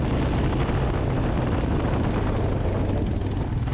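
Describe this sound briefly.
1997 Honda Foreman 400 ATV's single-cylinder four-stroke engine running steadily on a test drive.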